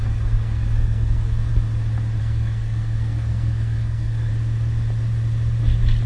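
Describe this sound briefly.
Car driving along a highway, heard from inside the cabin: a steady low drone of engine and road noise.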